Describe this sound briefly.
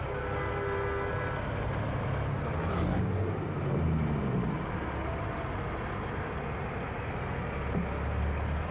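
Semi trucks' diesel engines rumbling as they pass close by, with air horn blasts.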